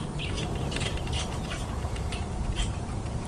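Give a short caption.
Diesel fuel pouring from a bucket into a tank, with irregular small splashes and drips over a low steady hum.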